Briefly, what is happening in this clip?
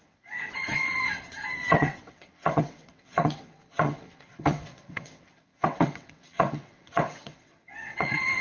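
Cleaver chopping liver, potato and carrot on a wooden chopping board.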